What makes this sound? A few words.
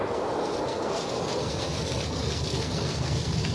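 rushing noise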